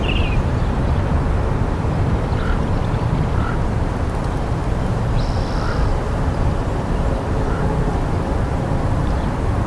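Steady ambient background noise with a low rumble and a few faint, short chirps.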